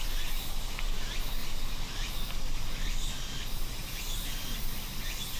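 Small woodland birds chirping: short, quick downward-slurred notes repeated every second or so over a faint steady insect hum. Two low thuds come right at the start.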